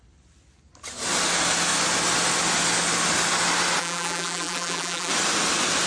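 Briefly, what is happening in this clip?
Pressure washer running and spraying water onto plastic fan grilles, its motor humming steadily under the hiss of the jet.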